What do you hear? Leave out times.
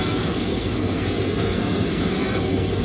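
Airbus A330 airliner's twin jet engines running steadily as it taxis slowly: an even rushing noise over a low hum.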